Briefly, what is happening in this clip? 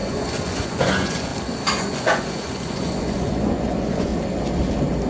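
A pressure cooker on a gas burner hissing steam from its valve.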